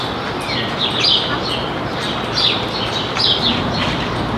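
Small birds chirping, short high calls about once a second, over a steady outdoor background hiss; a faint low hum comes in about three and a half seconds in.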